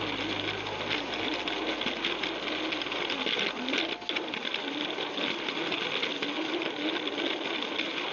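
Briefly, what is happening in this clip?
Battery-powered Plarail toy train's small motor and gearbox whirring steadily, with a fast clatter of its wheels on plastic track, heard up close from a camera riding on the train.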